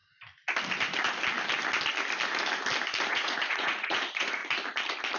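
Audience applauding, beginning abruptly about half a second in.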